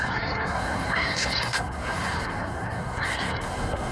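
Birds calling a few short times, with harsh crow-like calls, over a steady background hiss; a sharp click a little under two seconds in is the loudest sound.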